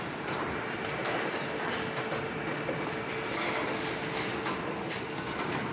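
Automated flatbread production line running: steady machine noise with a faint steady hum and scattered light clicks and knocks.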